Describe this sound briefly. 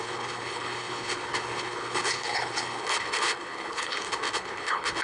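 Kitchen utensils and containers clinking against a stainless steel pan as spices are tipped in and stirred.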